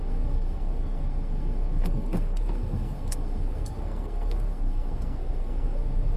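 Vehicle engine and road noise heard from inside the cabin while driving slowly, a steady low rumble. A few light clicks come between about one and a half and three and a half seconds in.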